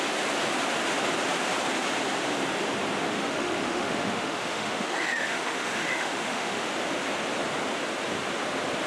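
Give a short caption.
Ocean surf breaking and washing on the shore: a steady rushing wash that swells and eases slowly.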